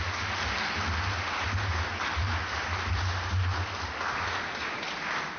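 A congregation applauding, a steady patter of clapping from many hands.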